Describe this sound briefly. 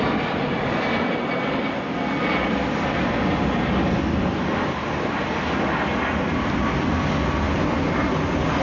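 Airbus A319 twin-jet engines climbing out after takeoff: a steady jet roar with a faint whine that slowly drops in pitch as the airliner moves away.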